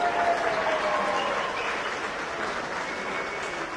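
Spectators applauding and cheering a try, with a few voices calling out over the clapping. Loudest as it begins, then easing slightly.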